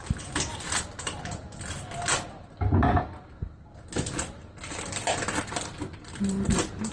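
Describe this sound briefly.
Kitchen knife chopping on a cutting board in quick, irregular taps, mincing ingredients finely.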